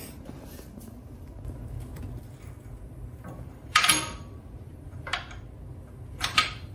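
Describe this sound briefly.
Metal hand tools clinking against metal as a small bracket bolt is worked off.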